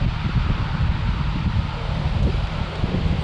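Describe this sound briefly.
Wind rumbling and buffeting on the microphone.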